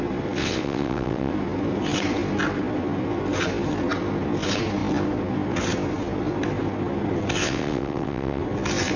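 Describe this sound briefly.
Kitchen knife cutting watermelon rind on a plastic cutting board: irregular sharp taps as the blade goes through and hits the board, over a steady low hum.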